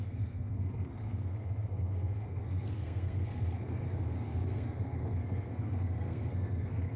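Domestic cat purring: a steady low rumble that runs on without a break.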